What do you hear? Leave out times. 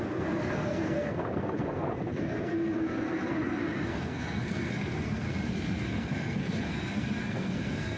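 A 3ES5K 'Ermak' electric freight locomotive approaches and passes.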